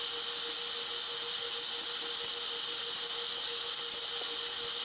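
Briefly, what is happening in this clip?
Aerosol spray paint cans hissing steadily as paint is sprayed onto a wall.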